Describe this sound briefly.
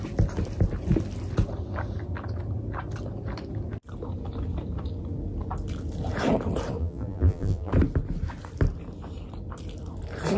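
Close-miked eating sounds: fingers squishing and mixing rice into mutton curry, with wet chewing and lip-smacking.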